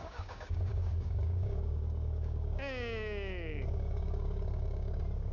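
Toyota MR2 Turbo's turbocharged four-cylinder engine cranked by the starter, catching within about a second and then running steadily, the no-start cured. About two and a half seconds in, a loud sound slides down in pitch for about a second over the running engine.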